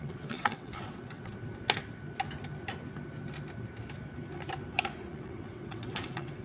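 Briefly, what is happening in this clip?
Copper refrigerant tubing being wound by hand around a PVC pipe former, giving irregular sharp clicks and taps at uneven intervals.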